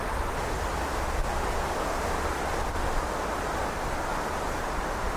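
Wind buffeting the microphone: a loud, steady rushing noise with an uneven low rumble.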